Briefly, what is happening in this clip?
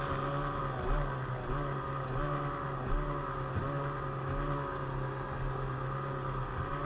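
Small racing outboard engine of a homemade Glen-L Super Spartan hydroplane running under way, with wind and water rushing past. The engine note wavers.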